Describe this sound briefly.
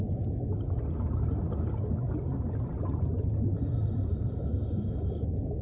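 A steady, dense low underwater rumble, with faint wavering tones inside it.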